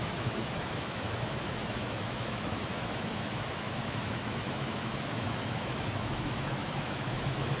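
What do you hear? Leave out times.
Small waterfall cascading over sloping rock slabs, a steady rush of water.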